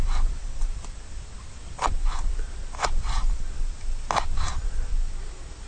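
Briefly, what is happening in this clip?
Knife chopping garlic cloves.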